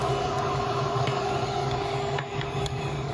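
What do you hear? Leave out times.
Stirling engine running steadily just after starting, turning its belt-driven generator, with its cooling pump and radiator fan running alongside. It makes a steady machine hum.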